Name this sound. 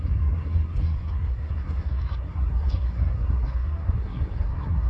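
magpie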